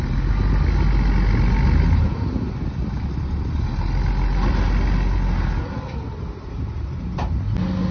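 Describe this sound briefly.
Dump truck diesel engine running at raised, steady revs to drive the hydraulic tipping hoist while soil slides out of the raised bed.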